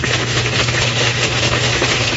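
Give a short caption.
Hot water sloshing and splashing inside a capped plastic water bottle as it is shaken hard, a fast, continuous rattling splash, over a low steady hum.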